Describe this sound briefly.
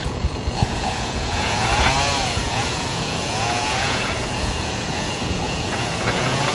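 Weight sled being dragged over rough ground: a steady scraping grind.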